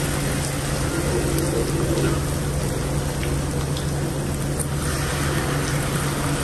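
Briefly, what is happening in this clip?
Prawn-batter fritters (penaram udang) deep-frying in a pan of hot oil.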